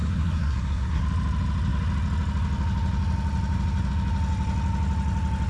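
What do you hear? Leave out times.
Harley-Davidson motorcycle's V-twin engine running steadily at low revs as the bike rolls slowly, with no revving.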